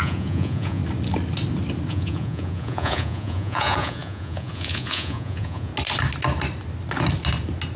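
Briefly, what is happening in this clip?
Close-miked eating of snow crab and Dungeness crab: chewing and biting with scattered sharp crunches and cracks.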